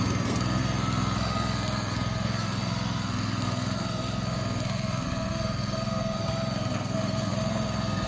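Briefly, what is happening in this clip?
VST Mestro 6.5 hp power weeder's small single-cylinder petrol engine running steadily under load, its rotary tines churning wet, muddy soil. The engine note wavers slightly in pitch as the load changes.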